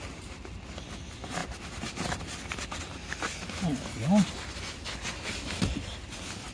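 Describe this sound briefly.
Rustling and rubbing of a CORDURA seat cover's fabric as it is pulled and tucked over a truck's rear seat cushion by hand, with small crackling ticks throughout.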